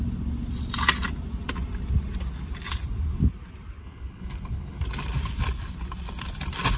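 A small item's packaging being opened by hand: scattered crinkles, rustles and sharp clicks, thickest near the end.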